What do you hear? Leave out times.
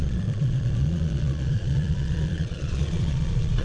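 Rewaco trike's engine running at low revs with small changes of throttle while it is manoeuvred at walking pace.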